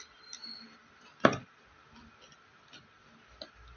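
Cardboard box handled with gloved hands: faint scattered clicks and one sharp knock about one and a half seconds in.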